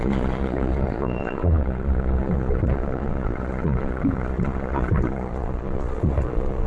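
Steady low rumble with irregular soft thumps, typical of wind buffeting the microphone on a small boat.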